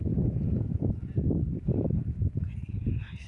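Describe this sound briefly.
Wind buffeting the microphone.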